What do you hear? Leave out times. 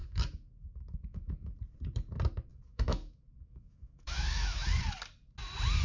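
A DeWalt cordless drill runs in several short bursts, its motor speeding up and slowing down as it drives screws into a plastic toilet flange on a sump pit lid. Quieter handling and tool noises come between the bursts.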